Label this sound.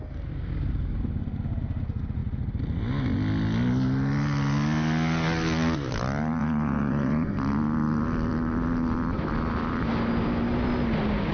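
ATV engine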